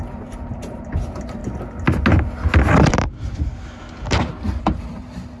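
Handling noise from a T-tap connector being clipped and crimped onto a thin car wire: rustling, with several sharp clicks and knocks, the loudest cluster about two and a half seconds in.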